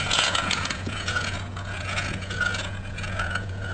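Marbles rolling and rattling around a plastic marble-run spiral bowl and down its plastic track, with many small clicks as they knock against the plastic.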